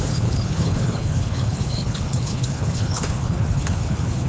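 Steady low rumble of dense motorbike and car traffic, heard from among the vehicles, with a few light clicks around the middle.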